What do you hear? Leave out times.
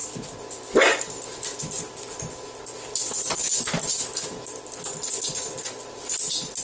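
A dog playing with a squeaky toy. Scuffling and clicks come first.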